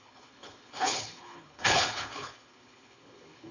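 Spatula stirring and scraping in a frying pan of braising meat: two short scraping clatters, about a half and one and a half seconds in.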